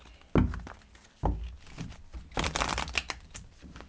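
A tarot deck being shuffled by hand: the deck is knocked on the cloth-covered table three times with dull thumps, then a longer rattle of cards flicking together from about two and a half to three and a half seconds in.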